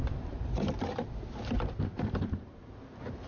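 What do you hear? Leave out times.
Scattered knocks, scrapes and rattles of a plastic tub of empty plastic bottles and wrappers being carried over rough rock, with footsteps on the rock and a low rumble of handling on the microphone.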